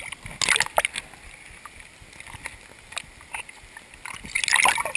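Water splashing around a GoPro camera housing as it is plunged under a river's surface during the release of a smallmouth bass. There is a loud splash about a second in, faint muffled ticks and knocks while the camera is underwater, and another loud splash near the end.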